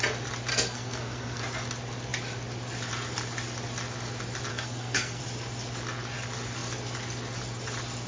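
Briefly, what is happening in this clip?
O gauge model trains running on tubular track: a steady electric hum under a rolling, rushing rumble of wheels, with scattered short clicks.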